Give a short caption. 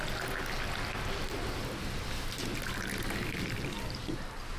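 Milk poured from a small glass jug into porcelain coffee cups, a soft pouring trickle.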